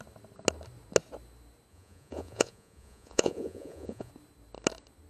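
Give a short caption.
Handling noise picked up by a PARD 007A scope camera's built-in microphone: about half a dozen sharp clicks and knocks over patches of low rumble as the device is moved.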